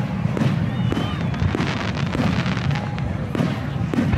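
Aerial fireworks shells bursting in a display, with several sharp bangs at irregular intervals about half a second to a second apart. Spectators' voices murmur underneath.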